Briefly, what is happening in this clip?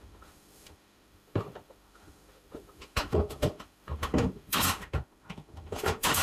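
Woodworking assembly in a shop: a long series of sharp clacks and knocks of wood parts being handled and set down.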